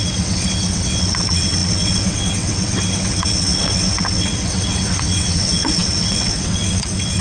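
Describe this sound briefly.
Night chorus of crickets and other insects: several steady high trills and evenly pulsed chirps overlap over a low steady hum.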